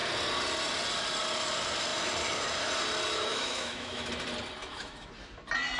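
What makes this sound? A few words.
metalworking tools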